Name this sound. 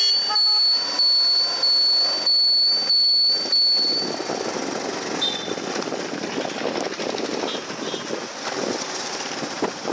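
vehicle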